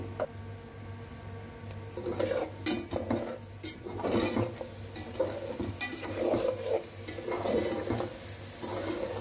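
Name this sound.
frying pan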